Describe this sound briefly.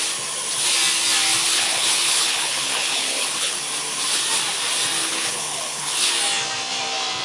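Plastic car headlight lens being buffed against a white buffing wheel spun by an electric bench polishing motor: a rasping friction hiss over the motor's running, swelling and easing as the lens is pressed harder or moved across the wheel.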